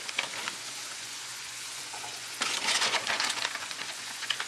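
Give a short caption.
Mushrooms and red peppers sizzling in oil in a skillet, a steady hiss with small crackles.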